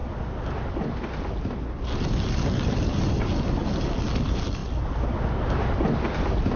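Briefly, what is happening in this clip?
Strong wind buffeting the microphone over open sea, with rushing, splashing water around a boat.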